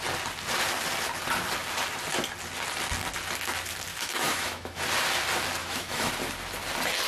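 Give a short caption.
Plastic bubble wrap crinkling and rustling as it is unrolled and pulled apart by hand.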